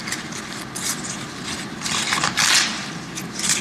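Brown paper towel being torn into strips by hand: faint rustling and small tearing sounds, with one longer, louder tear about two and a half seconds in.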